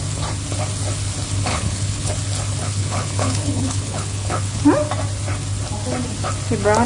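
Minced garlic sizzling in melted butter in a nonstick pan, stirred and scraped around by a spatula, over a steady low hum. A few short pitched sounds, like a voice or a pet, come in the background about four and a half and six and a half seconds in.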